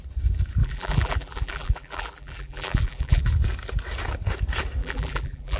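Crinkling and rustling of a small Zpacks stuff sack being handled and opened as a backpacking stove is worked out of it, in many quick, irregular crackles.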